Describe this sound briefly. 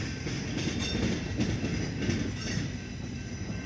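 Work train of flatcars loaded with track-maintenance machines rolling past: a steady rumble of steel wheels on the rails.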